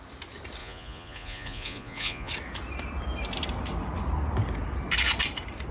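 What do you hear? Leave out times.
Light metallic clicking and ticking from a hand rivet-nut pliers as its threaded mandrel and nosepiece are changed and screwed in by hand. The clicks come in quick runs.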